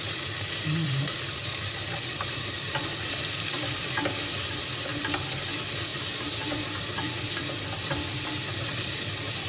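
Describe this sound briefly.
Chopped vegetables sizzling as they sauté in a stainless steel saucepan, stirred with a spatula that scrapes and taps against the pan.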